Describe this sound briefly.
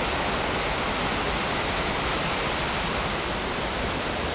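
Several small waterfalls cascading over rocks into a shallow pool, making a steady rush of falling water.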